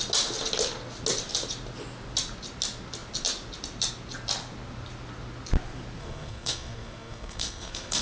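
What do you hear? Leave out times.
A small dog's claws clicking and tapping on a wood floor as it turns and steps about, in irregular runs of quick clicks with pauses between.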